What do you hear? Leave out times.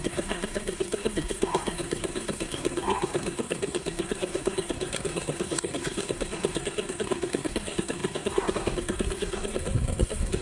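Small live-steam model engines running, a RETROL Stephenson's link engine and Watt's beam engine, with a rapid, even beat and a steady high hiss.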